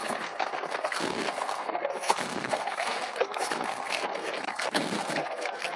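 Sea water splashing and churning right at a camera held at the surface as a swimmer takes front-crawl arm strokes, a continuous, loud, irregular wash of splashes.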